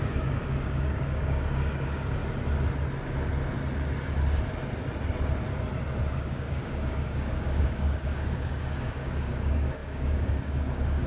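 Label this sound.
ferry engine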